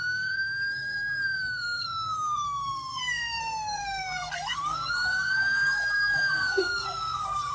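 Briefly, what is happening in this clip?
Emergency-vehicle siren.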